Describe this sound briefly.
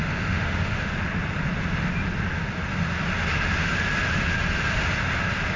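Steady rushing wind noise from the airflow past a paraglider in flight, buffeting the camera microphone with a dense low rumble and a hiss that swells and eases slowly.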